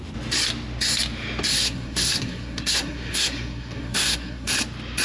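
Aerosol spray can sprayed in short hissing bursts, about two a second, starting about half a second in, over a faint steady hum.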